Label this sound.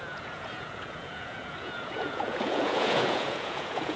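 waves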